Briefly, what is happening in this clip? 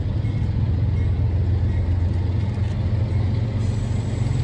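Train running by with a steady heavy low rumble.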